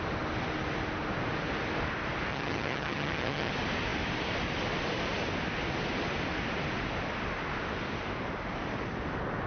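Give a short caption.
Loud steady rush of air over the microphone of a camera riding on a giant-scale RC airplane in flight.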